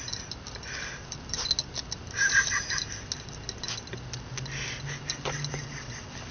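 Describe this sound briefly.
A chihuahua's metal collar tag jingling and clicking in short flurries as the dog moves its head over a leaf bug, over a steady low hum.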